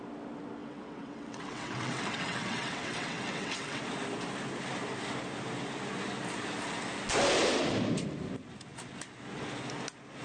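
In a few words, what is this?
rifle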